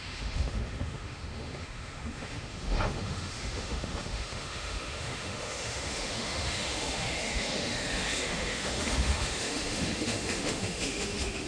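Saddle-tank steam locomotive working past at close range, hauling a train of coaches, with a sharp knock about two and a half seconds in. The sound swells as the engine draws level, then the coaches' wheels clatter over the rail joints as they roll by.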